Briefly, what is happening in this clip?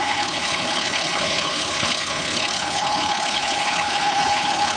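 Miller Pro150 PTO stump grinder's Revolution cutter wheel spinning and chewing into a stump, with the tractor engine running under load. A high whine sags and wavers as the wheel bites.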